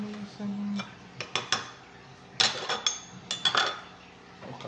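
Metal utensils and dishes clinking and knocking on a countertop: three clusters of sharp clinks, the loudest in the middle, after a short low hum in the first second.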